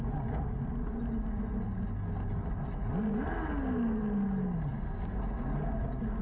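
Junior sprint car's engine, heard from its own cockpit, running at low speed. About two and a half seconds in it revs sharply up once and then falls away over a second and a half.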